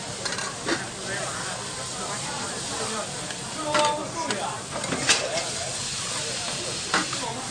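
Noodles and vegetables sizzling on a hot flat steel griddle, a steady frying hiss, as metal spatulas scrape and clack on the plate. Several sharp metal clinks stand out, the loudest about three and a half and five seconds in.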